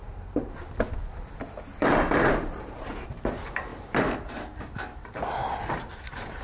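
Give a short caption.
Plastic headlight housing of a New Edge Mustang being worked into its mounting.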